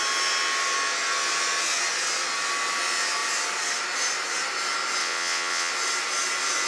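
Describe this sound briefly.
Handheld angle grinder with an abrasive cutting disc cutting through a steel bar, with a high whine.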